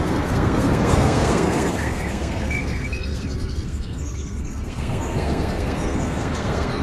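Steady outdoor-style background noise with small birds chirping over it, the chirps clustered in the first half.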